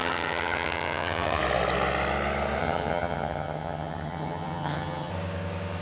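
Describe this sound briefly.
Engine and propeller of a powered paraglider trike droning as it flies low overhead.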